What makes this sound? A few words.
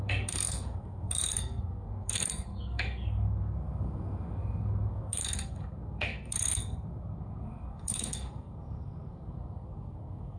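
ratchet wrench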